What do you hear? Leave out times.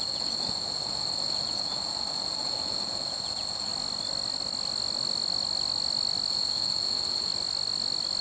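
Insects singing.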